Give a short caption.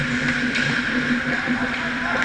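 Ice hockey rink ambience: a steady hum with skates scraping on the ice, a few sharp clicks and faint distant voices.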